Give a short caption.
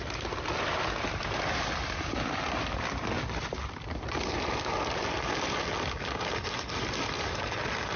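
Crackling, rustling noise of potting soil being handled, scooped and pressed into plant pots by hand, with many small clicks and scrapes.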